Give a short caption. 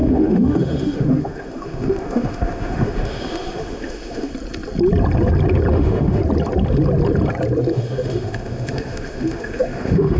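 Scuba regulator exhaust bubbles heard underwater.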